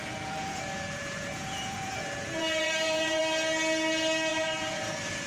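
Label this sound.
train horn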